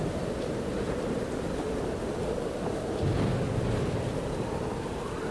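Rainstorm at sea: a steady rushing of rain, wind and waves, swelling slightly a little past halfway.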